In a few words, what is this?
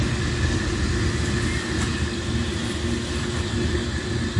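rumble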